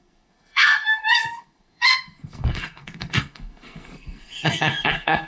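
Yorkshire terrier puppy giving three short, high-pitched yipping barks about a second apart. These are followed by scuffling, scratching noises as she scrambles up onto a fabric recliner.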